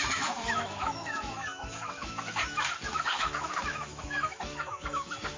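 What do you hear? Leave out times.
A flock of chickens, hens and roosters, clucking and calling throughout, with a few louder calls standing out.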